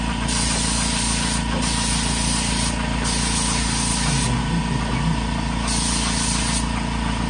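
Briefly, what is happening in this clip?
Paint spray gun hissing as it sprays.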